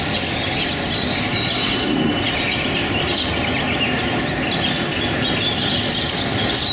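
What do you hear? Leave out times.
Outdoor ambience of small birds singing: many short chirps, whistled glides and quick trills, over a steady low background rumble.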